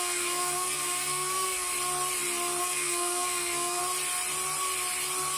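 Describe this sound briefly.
Handheld orbital sander running at a steady whine with a high hiss, its pad sanding a turned wooden furniture leg.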